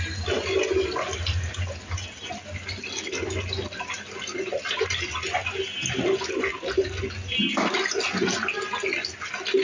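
Sliced onions sizzling in hot oil in a non-stick kadai, a steady crackling fry.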